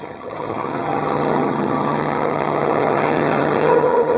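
Road traffic passing close, led by an auto-rickshaw's small engine, the engine noise building as it goes by. A horn sounds briefly about three and a half seconds in.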